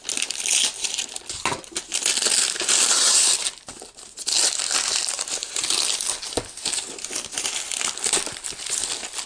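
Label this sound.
wrapping paper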